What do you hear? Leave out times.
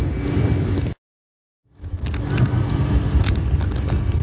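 Speedboat running underway.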